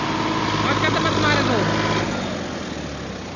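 Farm tractor's diesel engine running under load as it pulls on a tow rope to drag a stuck SUV out of mud. It is steady, then eases off and grows quieter a little over halfway through, with faint distant shouts.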